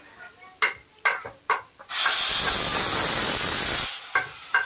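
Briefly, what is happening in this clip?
Hand tools knocking on wooden window-frame timber.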